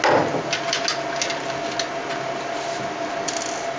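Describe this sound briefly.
Sharp knocks and clicks of hands working the plastic housing of an HP Color LaserJet CP3525 laser printer during tear-down.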